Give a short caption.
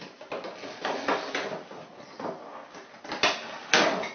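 Cardboard box holding a set of glass oil bottles being opened and handled: flaps and packaging scraping and rustling in irregular strokes.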